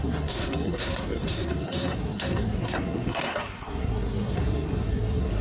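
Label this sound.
ratchet wrench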